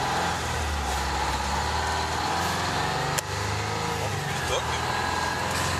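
Kenworth K100C cab-over truck's Detroit diesel engine running under way, a steady low drone heard from inside the cab. A sharp click comes about halfway through, after which the engine note sits a little higher.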